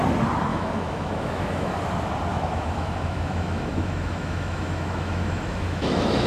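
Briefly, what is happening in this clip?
Freeway traffic noise: cars passing now and then.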